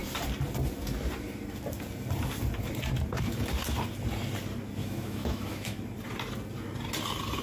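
Scattered clicks and knocks as a Rottweiler moves about on a hard floor and takes a plastic laundry basket in its mouth, with a few low thumps in the first half.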